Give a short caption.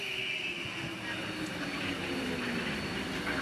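Electric tram pulling in to the platform and slowing to a stop.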